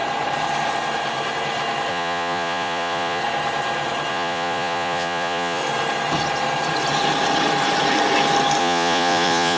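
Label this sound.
metal lathe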